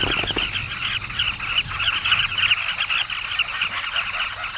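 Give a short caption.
A colony of southern carmine bee-eaters calling at their ground nest burrows: a dense, continuous chatter of many short calls over a steady high whine.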